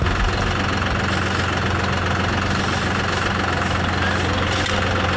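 John Deere 5075E tractor's diesel engine idling steadily, with a couple of brief clicks, one at the start and one about five seconds in.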